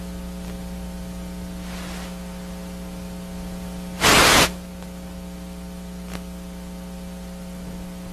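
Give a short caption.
Dead broadcast feed after the earthquake knocked out the game telecast: a steady electrical hum.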